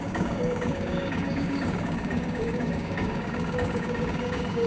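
Steady mechanical hum, with one sharp metallic click a little under two seconds in as a small screwdriver works at the screws of a watch's steel back cover.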